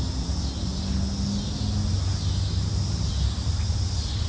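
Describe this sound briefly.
Geese honking.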